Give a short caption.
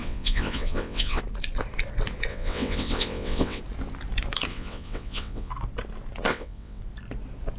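Close-miked eating of small sea snails in their shells: sucking the meat out and chewing, with many sharp clicks of shell.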